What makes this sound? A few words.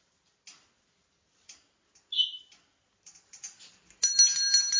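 bell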